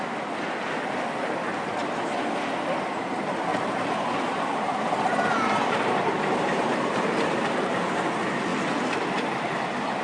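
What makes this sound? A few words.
miniature train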